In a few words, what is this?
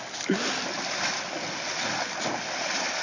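wading splashes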